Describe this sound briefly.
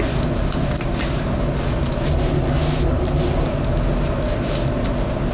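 Steady low rumble with a faint hum.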